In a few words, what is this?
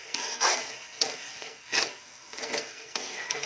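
stirring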